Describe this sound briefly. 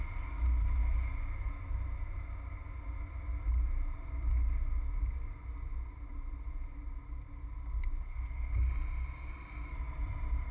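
Subaru Forester driving along a town street, heard from inside the cabin.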